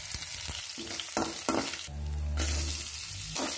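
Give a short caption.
Chopped green beans sizzling in hot oil in a pan, with a steady hiss, while a spatula stirs them and knocks and scrapes against the pan many times.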